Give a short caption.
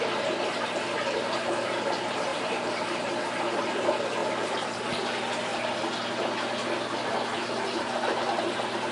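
Steady running, splashing water in an aquarium, with a faint steady hum underneath.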